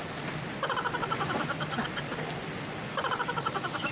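A woman laughing in two short, pulsing bursts, about a second in and again near the end.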